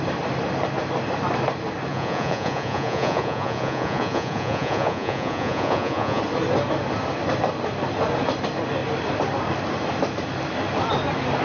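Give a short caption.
KiHa 40 diesel railcar running along the line: a steady diesel engine hum under the clickety-clack of wheels passing over rail joints, with scattered clicks throughout.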